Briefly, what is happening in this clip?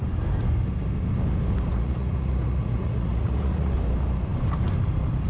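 Suzuki V-Strom motorcycle engine running steadily while riding, mixed with wind rushing over the microphone.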